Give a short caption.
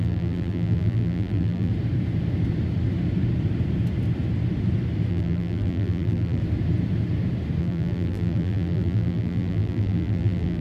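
Steady cabin noise inside a Boeing 787 Dreamliner climbing after takeoff: a constant low roar of the jet engines and rushing air, heard through the cabin walls.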